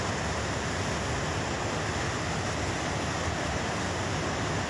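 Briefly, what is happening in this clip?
Muddy, debris-laden flash-flood water rushing down a mountain river gorge in a loud, steady, unbroken rush: the surge from a dam collapse.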